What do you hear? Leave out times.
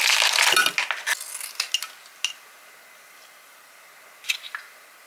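Kitchen faucet running into a sink in several spurts while perilla leaves are rinsed under it, the water splashing in the basin.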